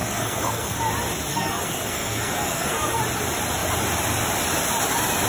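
Small waves breaking and washing up a sandy shore in shallow surf, a steady rush of water, with faint voices in the background.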